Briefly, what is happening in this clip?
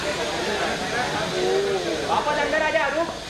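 Several people's voices shouting and chattering on a cricket court.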